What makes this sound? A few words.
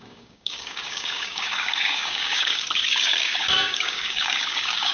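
water splashing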